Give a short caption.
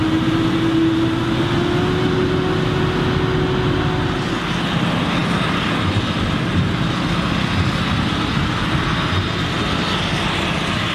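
Claas Jaguar 940 forage harvester chopping maize under load, its engine and cutterhead making a steady drone and whine, mixed with the engine of a tractor pulling a silage trailer alongside.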